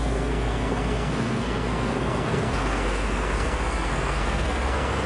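Heavy trucks' diesel engines running steadily in passing road traffic, with motorcycles among them. The low engine drone changes abruptly about two and a half seconds in.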